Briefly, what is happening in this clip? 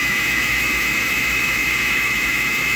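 Hamilton Beach food processor running steadily, its blade chopping onion, garlic and pepper into a wet paste, with a high, even motor whine.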